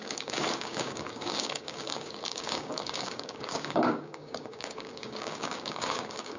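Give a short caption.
Plastic mailer bag and a clear plastic bag crinkling and rustling as they are handled, cut open with scissors and pulled apart. Several louder rustles stand out among the steady crinkling.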